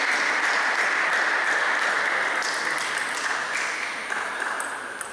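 Spectators applauding after a point in a table tennis match, a steady patter of clapping that thins out near the end.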